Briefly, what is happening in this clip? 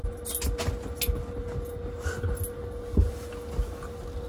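Fork clinking against a plate and salad bowl during a meal, a scatter of small metallic clicks.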